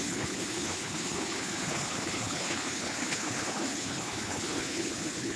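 Steady rushing of Shiraito Falls, a wide curtain of many thin streams of water pouring down a mossy rock face into a pool.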